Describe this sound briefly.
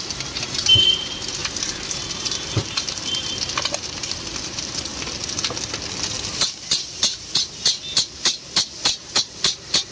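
Iron street-food wok over a gas burner: a steady hiss of flame and sizzling rice with a few light knocks.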